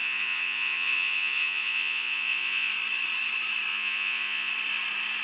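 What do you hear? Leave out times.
Electric countertop blender running steadily, chopping onion and garlic in its glass jar.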